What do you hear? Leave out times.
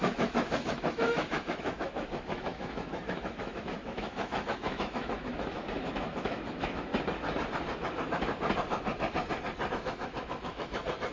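Metropolitan Railway E Class No. 1, an 0-4-4 steam tank locomotive, working a train.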